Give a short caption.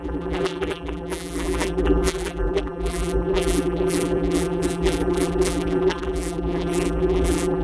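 Aerosol can of Rust-Oleum Camouflage 2x spray paint hissing in repeated bursts of varying length as tan coats go onto a rifle, with short pauses between passes. A steady low hum runs underneath.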